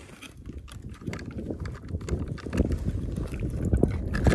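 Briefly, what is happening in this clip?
Wind rumbling on the microphone, rising and falling in gusts.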